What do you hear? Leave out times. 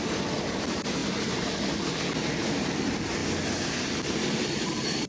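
Steady roar of interstate traffic passing the stopped vehicles.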